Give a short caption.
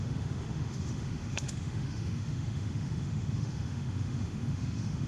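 A steady low outdoor rumble.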